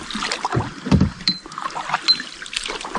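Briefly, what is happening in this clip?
Canoe paddles stroking through calm water: the blades dipping and splashing, with irregular light knocks and sharp clicks now and then.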